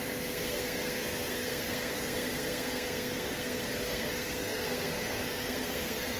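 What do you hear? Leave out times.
Steady mechanical hum: an even rushing noise with a constant low droning tone, unchanging throughout.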